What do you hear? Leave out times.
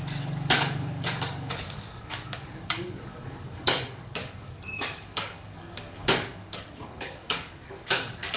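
Plastic Chinese chess (xiangqi) pieces clicking as they are handled and set down on a wooden board: a string of sharp, irregular clacks, a few of them much louder than the rest.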